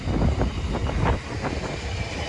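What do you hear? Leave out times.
GB Railfreight Class 66 diesel locomotive.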